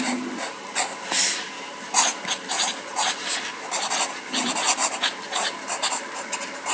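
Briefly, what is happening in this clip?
Wooden graphite pencil writing on lined paper: short, irregular scratching strokes as words are handwritten.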